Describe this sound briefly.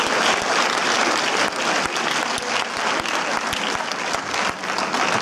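Cinema audience applauding.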